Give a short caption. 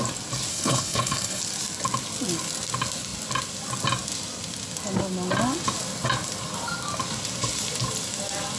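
Minced garlic sizzling in hot oil in a non-stick saucepan, stirred with a silicone spatula that scrapes and taps against the pan. A steady crackle runs throughout, with scattered pops and a few louder knocks.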